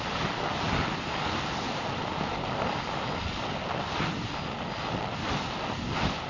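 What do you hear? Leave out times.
Steady rush of air over an amateur rocket's onboard camera microphone as it descends through the upper atmosphere.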